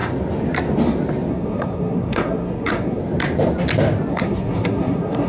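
Clicky slime being poked and pressed with the fingertips, giving sharp irregular clicks and pops, about two a second.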